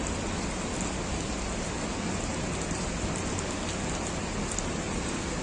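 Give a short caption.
Steady rain falling, an even hiss of many drops with no letup.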